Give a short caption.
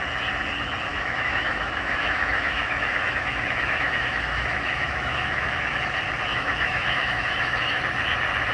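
Dense chorus of many frogs calling together at night, a steady massed trilling with no single voice standing out.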